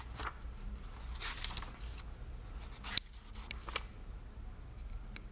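Paper pages of a thick book being turned by hand, rustling and brushing for about two seconds. A single sharp tap comes a little past two and a half seconds in, with a few lighter page ticks just after.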